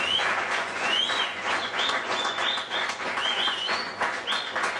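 Audience applauding, with short high whistles rising and falling about once a second through the clapping.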